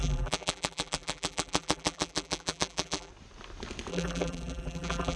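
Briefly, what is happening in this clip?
Paintball marker firing.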